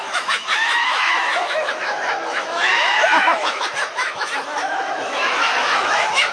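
Several people laughing and chuckling, their laughs overlapping with bits of talk.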